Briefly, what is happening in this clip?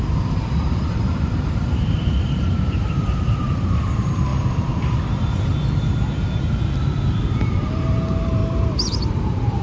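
Distant emergency siren wailing.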